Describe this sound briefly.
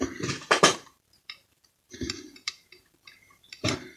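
Spoon being handled.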